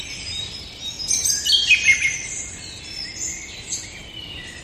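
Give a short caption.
Birds singing and chirping in repeated bursts of high whistled phrases, with short pauses between bouts, over a faint steady outdoor hiss.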